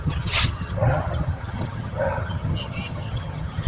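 A dog barking faintly, twice, over a low rumble, with a sharp click shortly after the start.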